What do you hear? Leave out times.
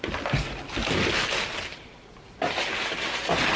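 Crinkling white shoe wrapping and rustling inside a cardboard box as sneakers are handled and lifted out.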